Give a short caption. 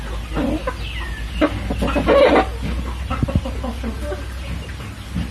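A flock of chickens clucking softly while they forage.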